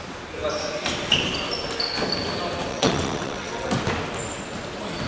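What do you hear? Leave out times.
Indoor futsal game in a large echoing hall: players shouting to each other in short bursts, the ball thudding on the hard court and being kicked, and brief high squeaks of shoes on the floor.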